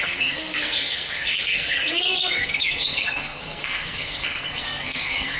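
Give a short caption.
Small birds chirping and twittering, with faint crisp clicks of a knife slicing through a fresh cucumber.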